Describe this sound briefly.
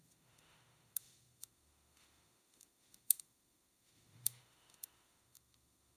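Steel lock pick and tension wrench working the pins of an EVVA euro cylinder lock: sharp metallic clicks and ticks at irregular intervals, with low rubbing from the hands holding the lock.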